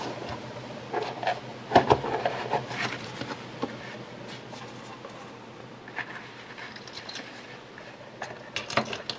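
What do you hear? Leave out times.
Hands opening a black cardboard watch box and lifting out its foam pads: scattered quiet taps, scrapes and rustles of the packaging, clustered in a few brief bursts.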